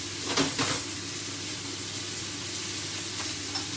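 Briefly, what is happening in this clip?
Steak sizzling steadily in a hot frying pan, with a few single knocks and clinks.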